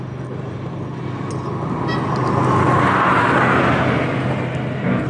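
A road vehicle passing by: its noise swells to a peak about three and a half seconds in, then fades, over a low steady hum.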